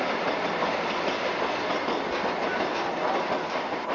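Passenger train running along the track, its wheels rumbling and clattering steadily on the rails.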